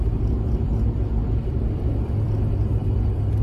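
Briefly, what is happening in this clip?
Mazda RX-8's rotary engine and road noise heard inside the cabin while driving, a steady low drone whose pitch steps a few times as gears change.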